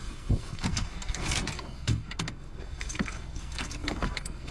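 Knocks, clicks and clatter of spearfishing gear (spearguns, fins, floats) being handled and pulled out of a car, over a steady low rumble.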